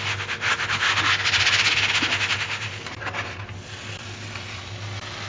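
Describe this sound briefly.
A hand rubbing the back of a sheet of printmaking paper laid over an inked Gel Press gelatin-style printing plate, rapid dry back-and-forth strokes that burnish the paint onto the paper to pull a monoprint.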